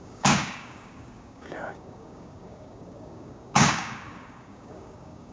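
Two loud shots from a 20-shot consumer firework battery, about three seconds apart, each with a short fading echo.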